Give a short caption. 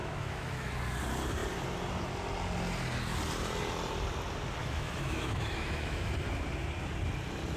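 City street traffic: a steady rumble of cars.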